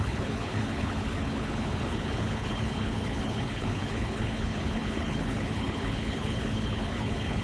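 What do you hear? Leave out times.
Helicopter in flight: a loud, steady drone of engine and rotor with a constant low hum.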